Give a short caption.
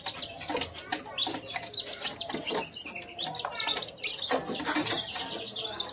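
A brood of month-old kampung chicks (Indonesian free-range chickens) cheeping, with many sharp taps of beaks pecking at the feed tray and now and then a flutter of wings.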